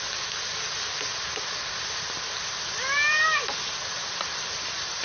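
A cat meows once, a drawn-out call lasting just under a second about two and a half seconds in, with another meow starting at the very end. Around it are a few sharp clicks over a steady background hiss.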